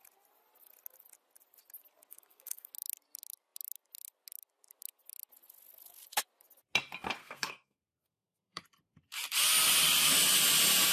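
A wood chisel cuts a groove into a wooden board in short scraping strokes and clicks. Then, about nine and a half seconds in, an electric drill runs steadily for about two seconds, boring through the wood, and stops suddenly.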